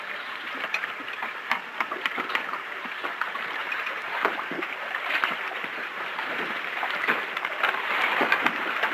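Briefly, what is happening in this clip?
Gasoline running from a fuel-dock pump nozzle into a boat's fuel tank: a steady rushing, splashing pour with many small clicks.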